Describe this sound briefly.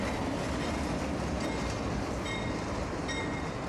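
Alco diesel locomotives working under load, their engines running loudly.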